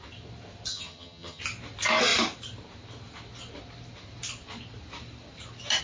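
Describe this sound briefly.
Metal spoon and chopsticks clinking and scraping against bowls and containers during a meal, in scattered short clicks.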